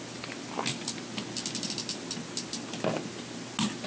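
Lego Technic motorcycle handled on a wooden desk: a run of quick, faint gear clicks as it is rolled back to wind its pull-back motor, with a few knocks and one sharper knock near the end as it is set down.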